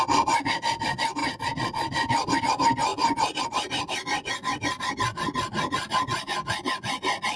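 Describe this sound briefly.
A CBN sharpening stone on the guided arm of a KosiM knife sharpener, rasping in rapid back-and-forth strokes along a clamped VG-10 steel blade. It runs in two long bouts, one for each side of the blade.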